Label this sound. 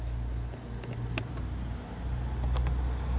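passing car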